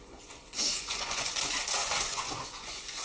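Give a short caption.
Sheets of patterned craft paper in a clear plastic packet being handled and shuffled, rustling and crinkling in short irregular bursts.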